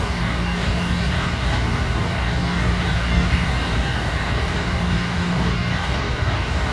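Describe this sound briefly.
Running noise inside a JR 211 series electric train car between stations: a steady rumble from the wheels on the rails and the machinery under the floor.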